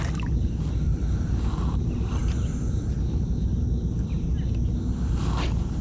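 A spinning rod being cast, a brief swish about five and a half seconds in, over a steady low rumble and faint high insect trilling.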